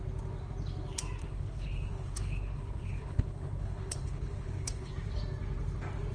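Scissors snipping through kangkong (water spinach) stems during harvest: about five sharp snips, irregularly spaced a second or so apart, over a steady low hum.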